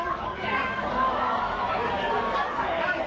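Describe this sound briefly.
Several people talking and calling out at once, in loud overlapping chatter with no single clear voice.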